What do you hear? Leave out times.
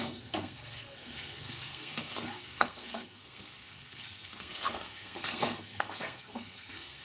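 Steel spatula stirring and scraping grated potato strands around a metal kadhai, in irregular bursts of scrapes and clinks against the pan. Beneath them, a steady faint sizzle of the potato frying in a little oil.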